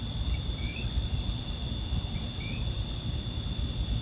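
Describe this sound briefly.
Crickets trilling in one steady, unbroken high tone, with a few short rising chirps scattered through, over a steady low rumble of background noise.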